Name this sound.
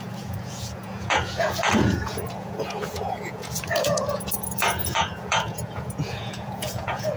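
laugh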